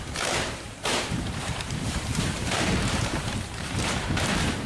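Heavy black polythene silage sheet being pulled and gathered, crackling and rustling in a few sharp bursts, the loudest right at the end.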